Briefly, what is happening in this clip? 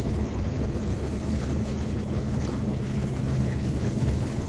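MAZ 205 city bus running, heard from inside the cabin: the engine drones steadily.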